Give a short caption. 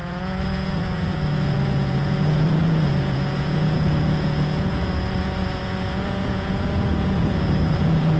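Small drone's electric motors and propellers, heard from its onboard camera: a loud, steady buzz whose pitch shifts up and down as the aircraft manoeuvres.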